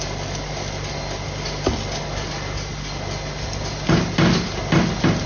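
Kitchen handling sounds from stuffing courgettes: a metal spoon pressing and patting sausage-meat stuffing into hollowed courgette halves in a glass baking dish. It gives four soft, dull knocks in quick succession about three and a half seconds in. Otherwise near silence with a faint low hum.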